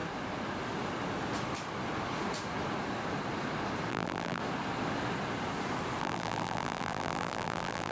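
Heavy downpour falling steadily and hard, a loud even hiss of rain, with water running off overflowing gutters.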